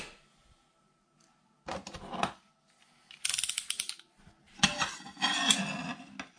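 Hands handling a glass 3D-printer bed and box cutter: scattered knocks and scrapes, a fast run of ratcheting clicks about three seconds in as the box cutter's blade is slid out, then the glass plate scraping and knocking as it is shifted.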